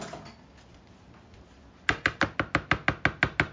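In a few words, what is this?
spoon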